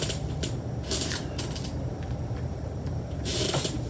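Three short scratchy rustles of handling noise close to the microphone: one at the start, one about a second in, and one near the end, over faint room hum.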